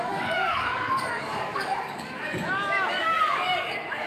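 Sounds of a basketball game in a school gym: the ball bouncing on the hardwood floor, with players and spectators calling out throughout.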